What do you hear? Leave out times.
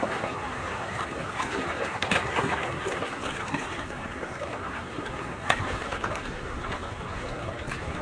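Water splashing and trickling, with scattered sharp clicks and a low hum underneath.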